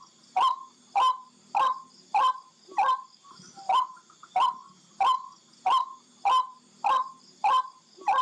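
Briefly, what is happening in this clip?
White-breasted waterhen calling.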